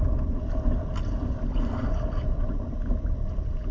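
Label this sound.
voice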